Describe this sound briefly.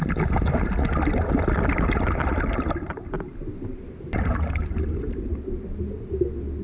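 Scuba diver breathing underwater through a regulator.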